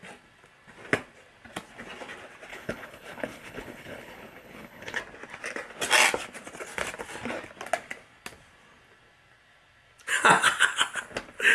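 Paperboard gift box being opened by hand: flaps pulled apart and folded back, with scraping rustles and small clicks and one louder rustle about two-thirds of the way through. Near the end comes a short burst of laughter.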